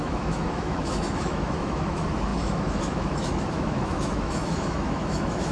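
Steady in-flight cabin noise of a Boeing 777-300ER: an even, constant rushing hum of airflow and engines, with a few faint light clicks over it.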